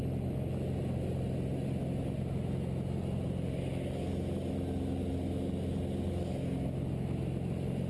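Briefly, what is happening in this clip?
Single-engine propeller plane's piston engine running loud and steady at high power, heard from inside the cabin as the plane takes off and climbs.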